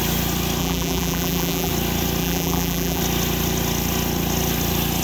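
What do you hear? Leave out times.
Pressure washer running steadily, feeding a flat-surface cleaner whose spinning spray bar scrubs wet concrete: a constant engine drone under an even water hiss.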